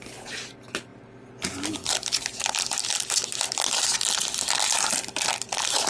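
Foil trading-card pack wrapper (2021 Bowman) crinkling loudly and continuously as it is handled, starting about one and a half seconds in after a few faint taps of cards.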